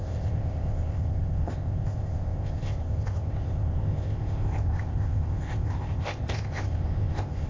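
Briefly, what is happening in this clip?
A knife cutting along the backbone of a whole yellowtail amberjack (hiramasa) on a wooden board: short, irregular scrapes and clicks of the blade against bone and board, over a steady low hum.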